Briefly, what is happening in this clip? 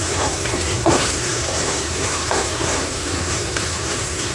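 Wooden spatula stirring and scraping in a non-stick wok, with scattered sharp knocks against the pan, over a steady sizzle of shrimp and vegetables frying in sauce.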